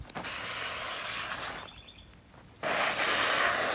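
Garden hose spray nozzle squirting a hissing jet of water onto a plastic sheet, in two bursts: a shorter one starting about half a second in, then a longer, louder one from about three seconds in.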